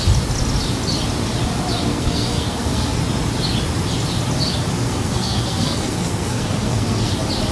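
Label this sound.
bird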